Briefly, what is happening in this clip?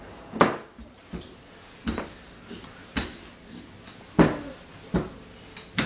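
Wooden rolling pin rolling out pie dough on a kitchen countertop.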